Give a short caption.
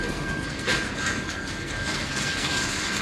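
Freight train boxcar wagons rolling past on the track: a steady rumble of wheels on rail with a constant high-pitched ring running through it. Occasional sharp clunks stand out.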